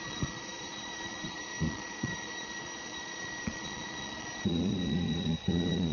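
Waste-oil burner firing a homemade propane-tank foundry, running steadily with a rushing hiss and a faint steady whine, with a few light knocks. About four and a half seconds in, a louder low rumble takes over.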